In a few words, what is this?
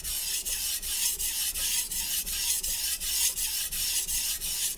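knife sharpening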